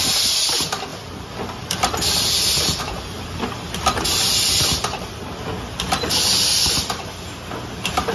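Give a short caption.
Rotary perfume filling and crimping machine running.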